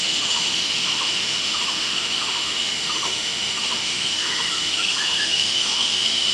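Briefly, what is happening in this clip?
Forest insect chorus: a steady, high-pitched drone with many short chirps scattered over it.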